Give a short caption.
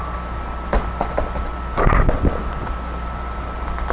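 Typing on a computer keyboard: irregular runs of keystrokes.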